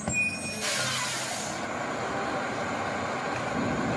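Garbage truck engine running steadily, with a short burst of hissing air about a second in.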